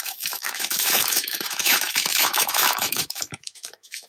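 A trading card pack's wrapper being torn open, a run of crinkling and tearing rustles that dies away after about three and a half seconds.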